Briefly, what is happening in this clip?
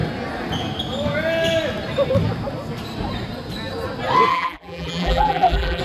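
Gym sounds of a girls' basketball game: spectators and players shouting and calling over the play, with the ball bouncing on the hardwood floor.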